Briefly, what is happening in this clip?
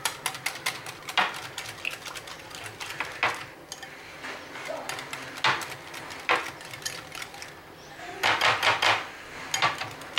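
Wire whisk beating a thin yogurt chutney in a glass bowl, its metal wires clicking and tapping against the glass in irregular strokes.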